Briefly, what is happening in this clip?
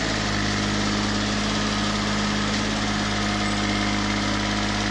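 Case 235 compact tractor's diesel engine running steadily.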